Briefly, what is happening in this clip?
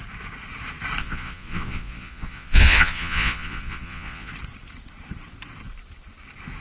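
Rustling handling noise from clothing and gloves moving against a body-worn camera as the wearer turns and walks.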